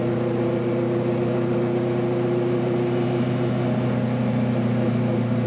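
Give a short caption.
Goggomobil's small two-stroke engine pulling the car along, heard from inside the cabin: its pitch climbs as it speeds up, holds steady for a long stretch, climbs again.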